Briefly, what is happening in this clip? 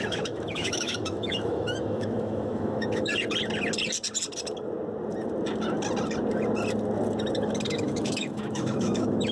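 A flock of budgerigars chattering in an aviary: quick, busy runs of high chirps and warbles come in repeated spells with short gaps.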